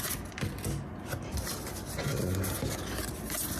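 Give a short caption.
Trading cards being handled on a wooden table: a few sharp clicks and light scrapes as cards are set down, gathered and squared into a stack.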